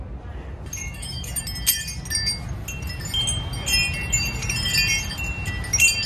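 Hanging metal wind chimes ringing: many high, overlapping chime tones, starting about half a second in.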